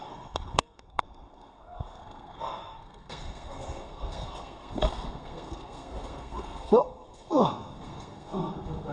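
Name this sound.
airsoft gun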